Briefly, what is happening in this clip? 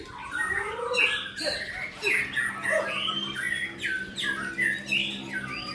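White-rumped shama (murai batu) singing without pause: a rapid, varied stream of whistled phrases, quick sliding notes and short sharp notes.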